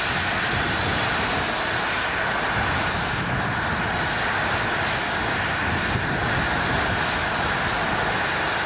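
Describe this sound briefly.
Eurocopter EC135 air ambulance helicopter running on the ground with its rotor turning. Its twin turbine engines give a steady high whine over the rush of the rotor blades.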